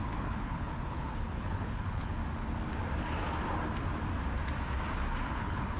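Steady road traffic noise: an even hum of vehicles with a low rumble underneath.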